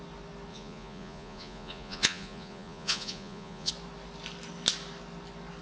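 Close-miked eating sounds: chewing and the crinkle of a lettuce leaf being folded around noodles into a wrap, with a few short sharp clicks, the loudest about two seconds in, over a steady low hum.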